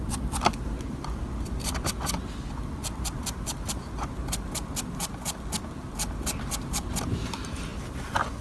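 A paintbrush dry-brushing paint over the ridged plastic roof tiles of a model building: a quick, uneven run of short, dry scratchy strokes, roughly three or four a second, over a low rumble.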